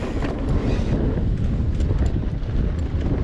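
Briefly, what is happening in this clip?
Mountain bike ridden fast over a dirt trail: steady wind rush and tyre rumble on the camera microphone, with frequent rattling clicks from the bike jolting over roots and bumps.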